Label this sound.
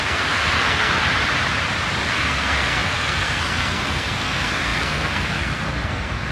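car horn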